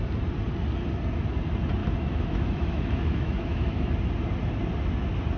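Gas furnace running with its newly replaced inducer motor and fan: a steady running rumble, strongest in the low end, with no bearing squeal.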